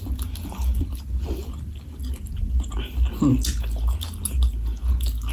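Close-up mouth sounds of people eating by hand: chewing, with many short smacks and clicks, over a low steady hum. A brief falling vocal hum comes about three seconds in.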